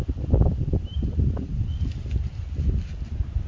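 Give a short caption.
Wind buffeting the microphone.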